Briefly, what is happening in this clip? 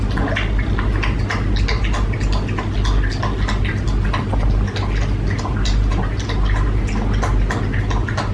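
French Bulldog puppy lapping water from a stainless steel bowl: a quick, irregular run of small wet clicks.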